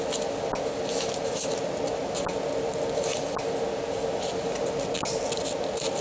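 Sticker sheets handled by hand: short scratchy rustles and a few light clicks as the stickers are picked up, slid and turned over. A steady low hum runs underneath.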